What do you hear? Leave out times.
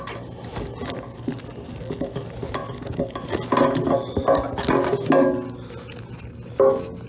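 Hands working a motorcycle fuel filter and its plastic fuel-line clips loose from a rubber mount.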